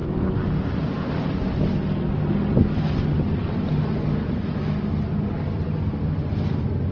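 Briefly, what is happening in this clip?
A motorboat's engine running steadily, with wind blowing on the microphone and choppy water washing past the hull.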